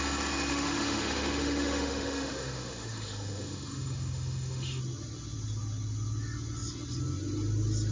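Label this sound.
car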